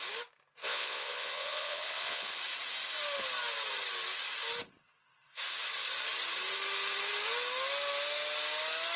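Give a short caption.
Air-powered sander running in short runs, spinning an electric motor's armature while it is polished with a yellow Scotch-Brite pad: a loud air hiss with a whine that rises and falls in pitch as the speed changes under the pad.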